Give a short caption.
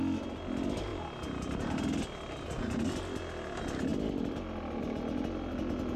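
Dirt bike engine revving up and down over and over.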